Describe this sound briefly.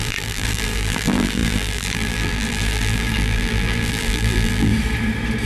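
Sportfishing boat's engines running steadily under way, a constant drone.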